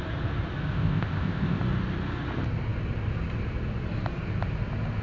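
Intercity bus's diesel engine idling, a steady low hum heard inside the passenger cabin, with a few faint ticks.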